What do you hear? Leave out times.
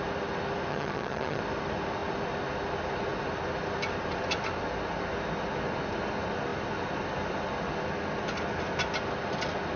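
Steady engine-like hum and hiss in the cockpit of a Boeing 737 Classic full flight simulator in flight, with a faint constant tone.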